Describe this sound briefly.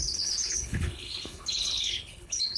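Canaries singing: fast trills and strings of repeated high chirping notes, in bursts with short pauses. Now and then come the splash and flutter of wings as birds bathe in a shallow water dish.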